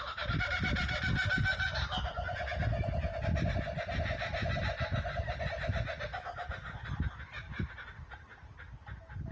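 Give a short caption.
Laughing kookaburras calling.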